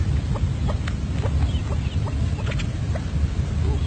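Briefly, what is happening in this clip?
Chukar partridges and quail pecking at grain on sandy ground: many small quick ticks, with a few brief soft chirps and clucks.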